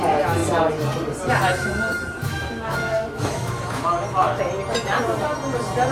Zeedijk, Amsterdam, The Netherlands - Thai
Thai restaurant Bird, Zeedijk. Recorded with a Sony D-50.